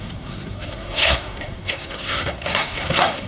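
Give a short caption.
Hands mixing and kneading flour-and-water dough, with scattered knocks and thuds of dough and hands against the bowl and marble countertop.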